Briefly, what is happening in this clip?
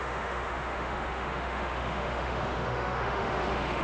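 Steady road traffic, cars going by in a continuous wash of tyre and engine noise.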